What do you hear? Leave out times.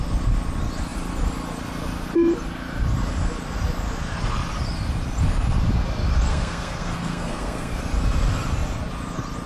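1/10-scale electric front-wheel-drive RC touring cars racing, their motors making a faint high whine that rises and falls as they speed up and slow down, over an uneven low rumble.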